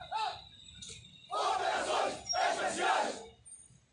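A single voice calls out, then a squad of BOPE police trainees shouts two loud unison war cries, each about a second long.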